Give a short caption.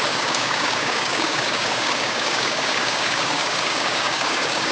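Mountain stream rushing and splashing over rocks in small cascades: a steady, even rush of water.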